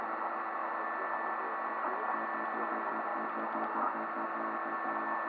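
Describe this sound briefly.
3D printer running a print: its stepper motors whir in several steady tones under the even hiss of the hotend cooling fan.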